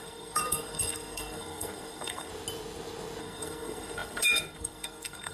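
A metal fork clinking against a ceramic bowl of macaroni: a few light clicks, then one sharp ringing clink about four and a half seconds in.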